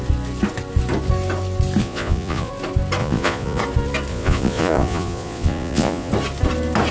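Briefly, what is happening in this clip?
Metal spatulas scraping and tapping in two nonstick frying pans as cooked rice is stir-fried into scrambled egg in hot oil, with a steady sizzle under frequent sharp clicks from the spatula strikes.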